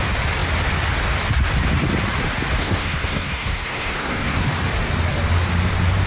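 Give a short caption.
Water of the Gerald D. Hines Waterfall, a large man-made water wall, falling in sheets down its ribbed wall: a steady rushing hiss.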